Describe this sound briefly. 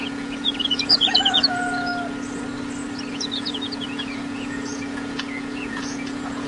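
Steady low hum throughout.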